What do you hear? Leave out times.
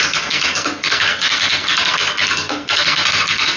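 Xenics StormX K5 mechanical keyboard being typed on fast and continuously, a dense stream of key clicks.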